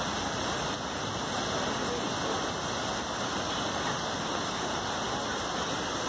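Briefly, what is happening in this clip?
Floodwater rushing through a swollen river in a steady, unbroken rush of churning water, mixed with falling rain.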